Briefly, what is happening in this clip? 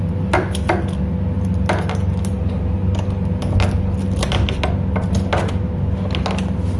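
A key ring jangling as a metal key works the hotel room door lock and handle: a string of small metallic clicks and knocks.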